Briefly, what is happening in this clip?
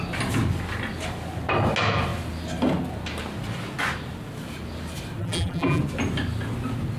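A hand tool scraping back and forth on a wooden frame clamped in a vise, in three spells of quick strokes.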